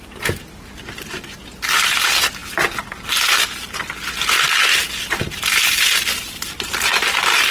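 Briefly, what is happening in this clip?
Iceberg lettuce leaves torn by hand into large pieces over a plastic bowl.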